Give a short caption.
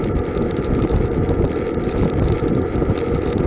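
Moving vehicle's engine running at a steady speed under wind noise on the microphone and road noise, with a steady hum in the engine note throughout.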